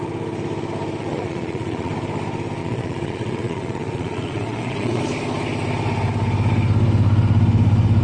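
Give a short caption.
Small 8-horsepower single-cylinder diesel engine running steadily as the power source of a plastic baler.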